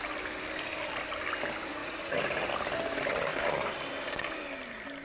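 Electric hand mixer running steadily, its beaters whisking eggs, milk and oil in a glass bowl. It gets louder for a second or so about two seconds in, then the motor winds down near the end.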